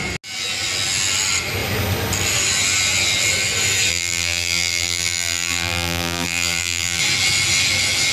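Cordless angle grinder grinding a metal piece clamped in a bench vise and throwing sparks. It makes a steady, loud, high-pitched grinding noise that eases off briefly about two seconds in and again around six seconds in.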